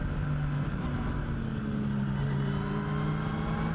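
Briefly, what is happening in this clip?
Yamaha FJR1300's inline-four engine under way on a winding road.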